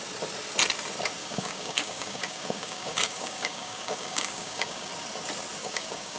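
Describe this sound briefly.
Schoenner 107/14S toy steam engine ticking over slowly on one burner: faint, irregular light clicking from the running engine over a low hiss.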